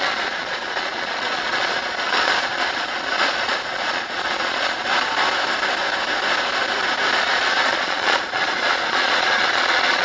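Handheld spirit box sweeping the radio band: a steady hiss of radio static with faint flickers as it scans.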